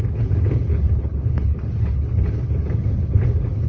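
Car driving, a steady low rumble of engine and tyres heard from inside the cabin, with a faint click about one and a half seconds in.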